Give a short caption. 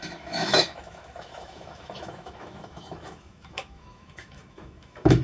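Boiling water poured from a stainless electric kettle into an enamel pot, faint and steady.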